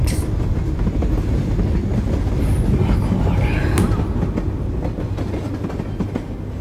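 Low steady rumbling drone from a film soundtrack, with a few short sharp clicks on top.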